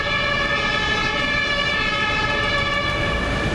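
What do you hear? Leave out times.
German fire engines' two-tone Martinshorn sirens.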